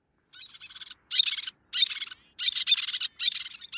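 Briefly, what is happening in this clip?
Little terns calling in bouts of rapid, short calls.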